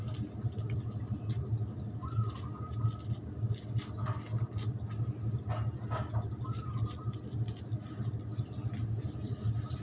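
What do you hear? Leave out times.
A knife scraping scales off whole fish, heard as a long run of quick, irregular scratchy clicks. A steady low hum runs beneath it and is louder than the scraping.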